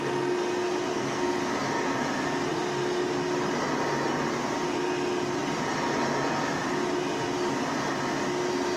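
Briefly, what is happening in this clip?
Hoover Tempo soft-bag upright vacuum cleaner running steadily with a constant motor tone while it is worked over carpet.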